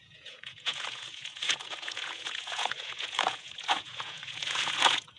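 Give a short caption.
A sun-dried slab of red brick soil and sand being crumbled by hand, crunching and crackling as bits drop into muddy water.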